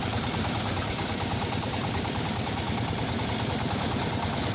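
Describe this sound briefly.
Mobile soya bean thresher driven by a small single-cylinder diesel engine, running steadily while soya bean plants are fed through it. The engine and threshing drum together make a loud, unbroken mechanical noise.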